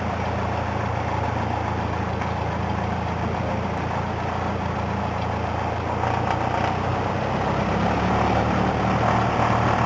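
Cessna 172SP's four-cylinder piston engine idling steadily, heard inside the cockpit, getting slightly louder near the end.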